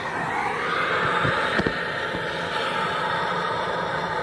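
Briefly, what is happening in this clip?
Coleman Exponent Denali backpacking stove burning at a full blue flame under a metal can, a steady hiss of the burner flame.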